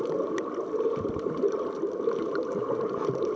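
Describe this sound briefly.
Water sound picked up by a submerged ContourRoam2 action camera: a steady, muffled gurgling rush, with scattered small clicks.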